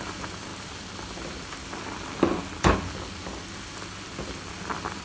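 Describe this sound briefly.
A pot of instant noodles at a rolling boil, giving a steady bubbling hiss.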